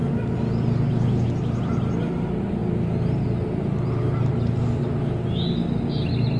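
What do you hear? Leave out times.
Steady low hum of an engine running in the distance.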